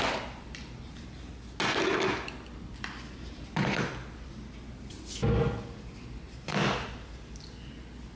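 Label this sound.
kitchen knocks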